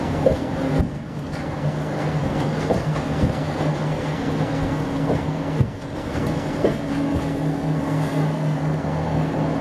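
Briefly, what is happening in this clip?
A city bus running across a bridge, heard from inside the cabin: a steady engine and road drone with a continuous low hum, broken by scattered sharp knocks and rattles.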